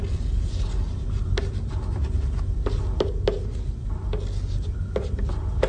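Scattered, irregular light clicks and taps over a steady low hum.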